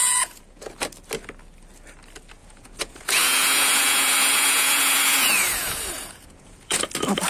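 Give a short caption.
Cordless drill-driver backing screws out of a wooden crate's slats.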